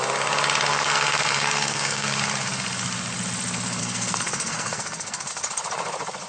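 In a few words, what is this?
autogyro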